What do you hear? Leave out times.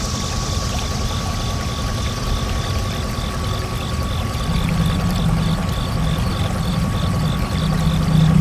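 A steady engine-like drone with a constant thin whine over it.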